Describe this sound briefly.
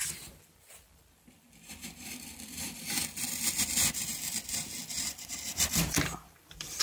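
A sharp knife blade cutting through thin cereal-box cardboard along a stencil, a soft scratchy rasp of the cut.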